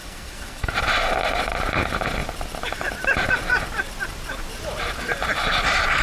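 Indistinct voices of several people talking and calling out around a table, with no clear words, getting louder near the end.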